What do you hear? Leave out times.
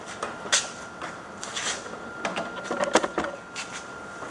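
Paper rustling and scattered small knocks and clicks as papers and objects are handled at a table.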